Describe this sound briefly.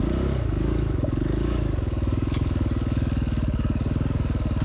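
2009 KTM 530 EXC's single-cylinder four-stroke engine pulling along a trail, revs rising and falling again and again as the rider works the throttle, over a constant rush of wind and riding noise.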